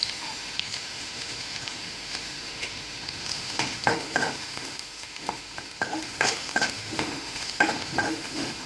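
Finely chopped onions sizzling in hot oil in a metal kadai, with a steel spoon scraping and clicking against the pan as they are stirred. The scraping comes more often from about three and a half seconds in.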